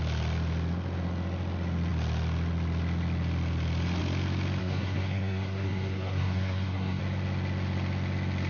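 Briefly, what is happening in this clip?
BVP-1 infantry fighting vehicle's UTD-20 V6 diesel engine running steadily, heard from on top of the hull.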